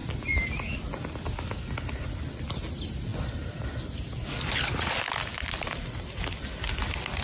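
A crackling rustle of dry plant material, a close burst of crackles lasting about a second some four and a half seconds in, over a faint outdoor background with one faint short chirp about half a second in.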